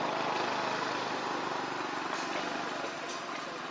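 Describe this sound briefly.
Steady outdoor background noise, an even hiss and low rumble that eases off slightly, with a few faint clicks.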